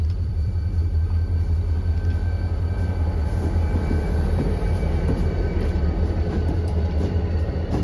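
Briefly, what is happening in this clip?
Two EMD GP40-series diesel locomotives, a GP40-2LW leading and a GP40WH-2 trailing, approach and pass. Their engines drone, growing steadily louder as they come near.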